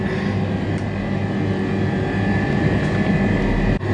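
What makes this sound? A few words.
machine hum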